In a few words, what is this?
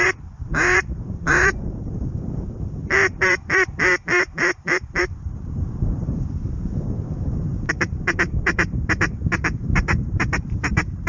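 duck call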